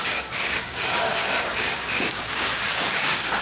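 Aerosol spray can of primer hissing as a light second coat is sprayed on, with a few brief breaks between passes.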